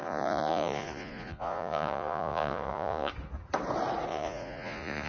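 Skateboard landing off a curb with a sharp clack just after the start, then its wheels rolling over rough asphalt, with several more sharp clacks along the way.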